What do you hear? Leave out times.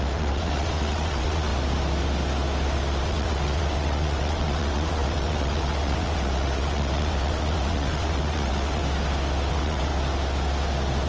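Steady drone of a small propeller airplane's engine in level flight, with a strong, constant low hum under an even rushing noise.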